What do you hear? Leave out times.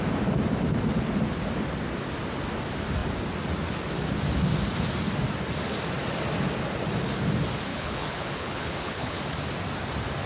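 Heavy hurricane rain and gusting wind: a steady hiss of downpour.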